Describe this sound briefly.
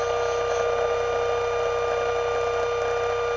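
Electric motor of an underwater scooter (diver propulsion vehicle) running with a steady whine.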